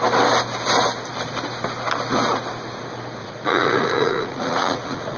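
A Siamese cat clawing and biting at a roll of toilet paper, tearing it: soft, irregular rustling and scuffling of paper, with a louder stretch about three and a half seconds in.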